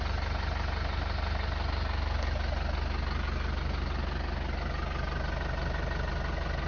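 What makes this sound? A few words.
tractor engine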